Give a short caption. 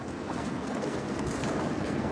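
The lake freighter Cuyahoga passing close by: a low steady drone from the ship's diesel engine, with water washing along the hull and wind on the microphone.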